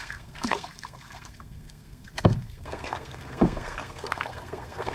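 Kayak paddle strokes splashing in lake water, with three strong strokes and lighter splashes between them over a steady wash of water.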